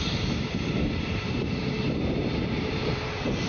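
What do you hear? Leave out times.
Embraer KC-390's twin IAE V2500 turbofan engines running at low taxi power as the aircraft lines up on the runway: a steady whine with several held tones over a broad rushing noise.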